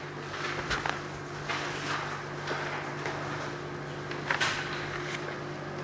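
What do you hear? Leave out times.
Paper rustling and pages being turned as a songbook and a plastic folder are leafed through.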